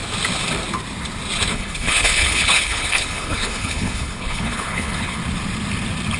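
Low steady rumble of wind and water around a small aluminium fishing boat, with a few light knocks and one sharp click about three seconds in.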